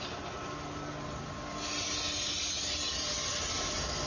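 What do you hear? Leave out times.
Oil-side pressure being bled slowly from a Carrier water chiller's oil filter housing.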